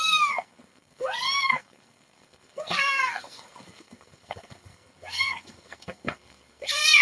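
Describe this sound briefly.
Young kittens, about three and a half weeks old, mewing over and over.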